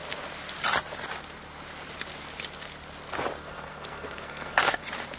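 Shovelfuls of sand and gravel dumped into a highbanker's hopper: a gravelly crash every second or two, loudest about a second in and again near five seconds. Under them, the steady rush of water through the sluice.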